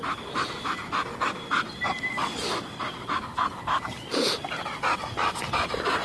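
Dog panting steadily, about three breaths a second, with one louder sound about four seconds in.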